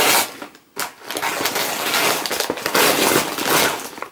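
Gift wrapping rustling and crinkling as a present is unwrapped by hand, in several bursts with brief pauses.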